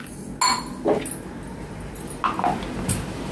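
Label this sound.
mixer jar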